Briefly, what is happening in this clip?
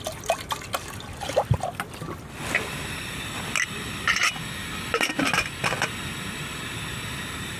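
Cooking sounds at a small butane camping stove: plastic bags rustling.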